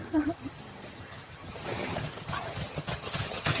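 A dog running over dry fallen leaves, a quick rustling patter of paws that grows louder over the last couple of seconds as it comes closer.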